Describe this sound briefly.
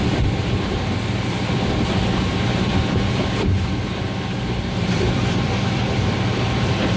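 Mercury 200 V6 outboard running steadily at speed during its break-in, with wake water rushing past the hull and wind on the microphone.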